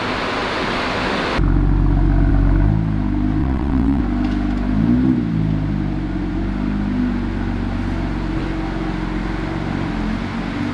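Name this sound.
car engine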